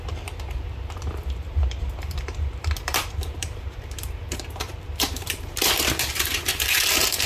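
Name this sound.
card packaging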